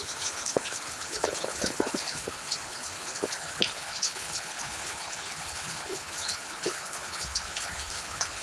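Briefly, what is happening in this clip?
Heavy rain pouring onto a flooded terrace and plant leaves.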